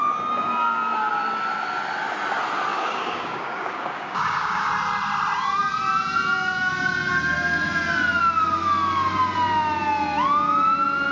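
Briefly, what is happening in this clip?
Loud sirens of fire department emergency vehicles running hot, an ambulance and fire engines.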